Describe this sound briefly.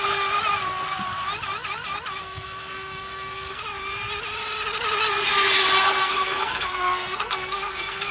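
Proboat Recoil 17 RC boat's brushless motor whining at speed, the pitch wavering and bending as the boat runs and turns, with the hiss of the hull through the water.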